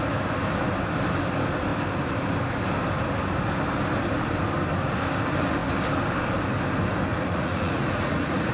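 Steady machinery hum from a running paint-spraying rig. About seven and a half seconds in, an air spray gun starts hissing as it is triggered, breaks off briefly, then hisses again.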